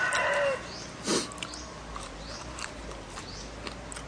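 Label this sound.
rooster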